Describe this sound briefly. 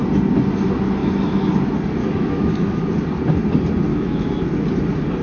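Passenger train running at speed, heard from inside the carriage.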